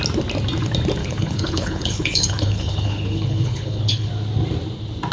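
Cooking oil poured from a plastic bottle into a nonstick pan, a soft stream thinning to a trickle with scattered small drip ticks, over a low steady hum.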